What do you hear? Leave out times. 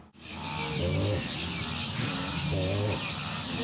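A herd of wildebeest grunting, with bird chirps and a steady insect buzz behind them.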